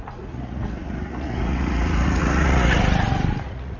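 A motorcycle engine approaching and passing close by. It grows louder to a peak about three seconds in, then falls away quickly as it goes past.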